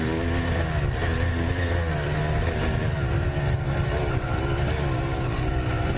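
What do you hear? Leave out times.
Kawasaki KX250 dirt bike engine running under constantly changing throttle.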